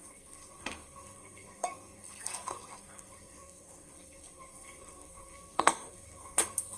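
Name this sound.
saucepan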